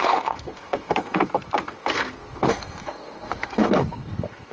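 A series of sharp, irregular knocks and clicks, some with a metallic clink, from a landed giant snakehead and the lure hooked in its mouth being handled on a boat deck.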